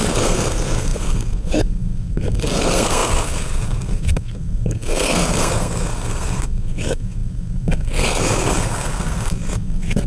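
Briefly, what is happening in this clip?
Red kinetic sand being sliced with a white plastic knife.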